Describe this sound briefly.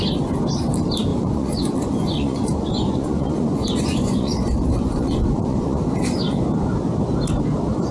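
Small songbirds chirping.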